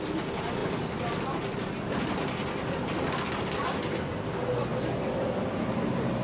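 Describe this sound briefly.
Inside a moving double-decker bus: the diesel engine drones steadily under road noise, with occasional short rattles and knocks from the bodywork.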